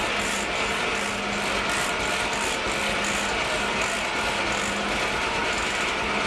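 Steam-powered sawmill running with a steady hum, while the carriage setworks ratchet clicks in a quick, even rhythm as the log is set over for the next board cut on the circular saw.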